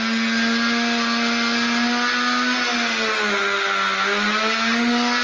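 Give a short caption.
Model railway turntable's electric drive motor and gearing whining steadily as the deck turns with a locomotive on it. The pitch dips briefly a few times.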